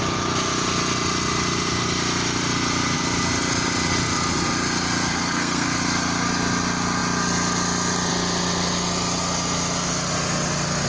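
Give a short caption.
Small engine running steadily at a constant speed, typical of a portable generator powering a food trailer.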